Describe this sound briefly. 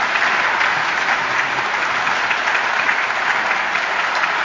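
Congregation applauding.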